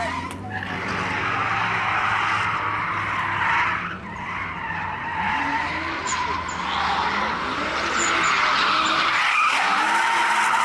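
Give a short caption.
Drift cars sliding sideways: tyres screeching and skidding on asphalt while the engines rev up and down repeatedly. The sound drops and changes suddenly a few times.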